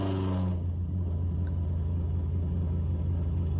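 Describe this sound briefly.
2009 Pontiac G8 GT's 6.0-litre V8 cold-started after sitting two days.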